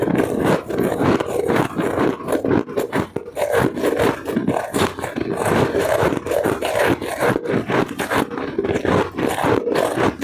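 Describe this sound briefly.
Close-miked crunching and chewing of a block of powdery white ice, a dense, continuous run of crackling bites.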